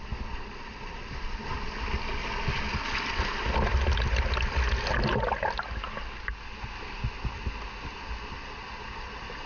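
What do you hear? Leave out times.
Water sloshing and gurgling around the microphone, with two louder stretches of splashing and bubbling.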